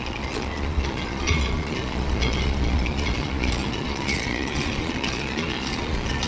Soundscapes > Other
A windy day rocking small yachts in the marina causing masts and rigging to clang. Recorded on zoom h2n,